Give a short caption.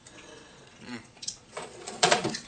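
Metal spoon clinking against the air fryer basket as pasta is stirred.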